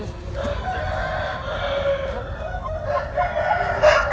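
Roosters crowing: a long crow starting about half a second in, then a louder crow near the end.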